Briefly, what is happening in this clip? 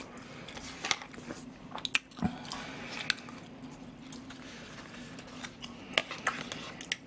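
Close-miked chewing and eating of rice porridge and a side dish: wet mouth sounds with many short, scattered clicks, over a steady low hum.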